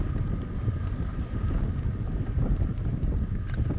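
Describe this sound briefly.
Wind buffeting the camera microphone on a mountain bike being ridden in a race, a steady low rumble with frequent sharp clicks and rattles from the bike over rough ground.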